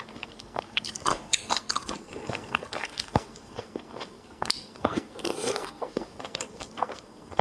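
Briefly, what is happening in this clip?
Close-miked wet chewing and lip-smacking of soft, fatty spicy beef bone marrow.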